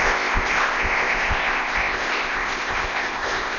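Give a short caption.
Audience applauding steadily for the whole stretch, a dense, even patter of many hands clapping.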